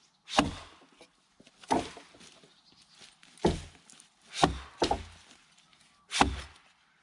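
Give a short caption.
Axe chopping into a felled log.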